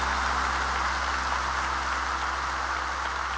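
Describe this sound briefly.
Arena audience applauding, an even rain-like clatter, over the band's final held low chord.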